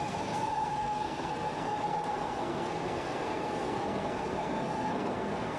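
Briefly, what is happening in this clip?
Interior running noise of an SMRT R151 Alstom Movia metro train on the move: wheels rolling on the rails.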